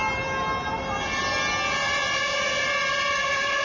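Several protest sirens sounding together in steady, held tones that overlap, over a low din of crowd noise.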